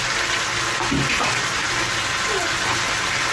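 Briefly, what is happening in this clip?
Diced tomatoes and bell peppers sizzling steadily in a frying pan.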